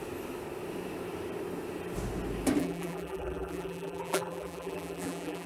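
The sheet-metal wheel cover of a band sawmill being opened and handled: a low thump and then two sharp metallic clicks, about two and a half and four seconds in, over a steady hum.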